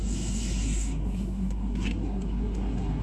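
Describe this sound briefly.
An 18 kVA generator set's engine running steadily with an even, constant hum.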